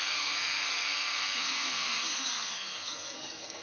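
Dremel rotary tool spinning its 60° V-bit at about 15,000 RPM with a steady high whine. About two seconds in it is switched off, and the whine falls in pitch and fades as the tool spins down.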